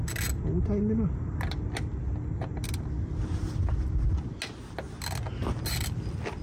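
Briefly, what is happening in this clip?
Hand ratchet clicking in short, irregular strokes as the valve cover bolts are tightened on a Honda K24 engine.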